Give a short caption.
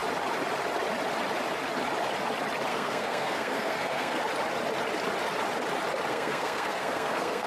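Shallow stream running over rocks: a steady rush of flowing water.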